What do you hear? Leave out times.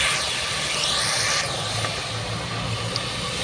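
Sliced onion, ginger and star anise frying in hot oil in a pot.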